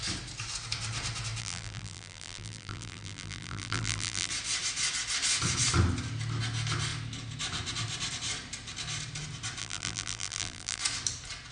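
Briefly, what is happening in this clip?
Sandpaper rubbed by hand over carved wooden fretwork, in bursts of quick back-and-forth strokes with short pauses.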